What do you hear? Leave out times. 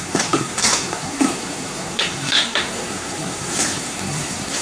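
Plastic water bottle crackling and clicking as it is picked up, uncapped and squeezed while drinking: a string of sharp crackles.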